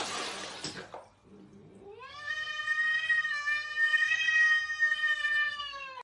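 Water splashing in a plastic basin for about a second, then one long drawn-out animal cry that rises at first and holds a steady pitch for about four seconds before cutting off suddenly.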